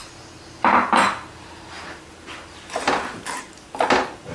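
Wooden spatula stirring thick curry gravy in a heavy pot, scraping and knocking against the pot in a few separate strokes, the strongest about half a second in.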